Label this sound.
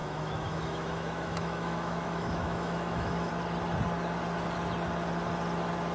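impala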